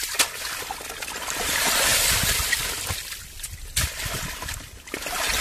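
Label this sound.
water splashing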